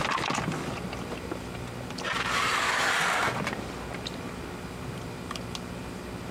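Soup poured from a paper cup into a bowl: a short splashing pour lasting a little over a second, about two and a half seconds in. A few light clicks and taps of cup and bowl follow near the end.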